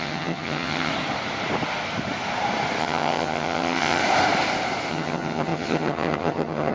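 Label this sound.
jet airliner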